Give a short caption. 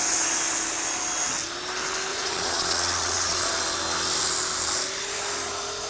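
Active 2.0 electric pressure washer running, its motor and pump giving a steady hum and whine that wavers in pitch, with the hiss of the foam cannon spraying over it.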